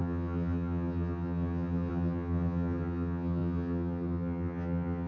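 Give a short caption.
Steady cabin noise of an Airbus A320neo in flight, heard from a window seat over the wing: a rumble of engine and airflow with a steady hum.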